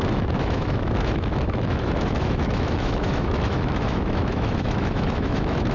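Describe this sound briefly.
Steady wind rush buffeting the microphone of a Yamaha Ténéré 700 motorcycle cruising at road speed, with the bike's parallel-twin engine running under it.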